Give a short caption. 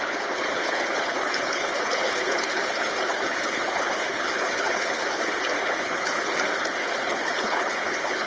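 Shallow river running steadily over stones, an even rushing babble of water.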